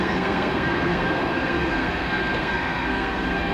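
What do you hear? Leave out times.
Empty railway tank cars rolling past on the track.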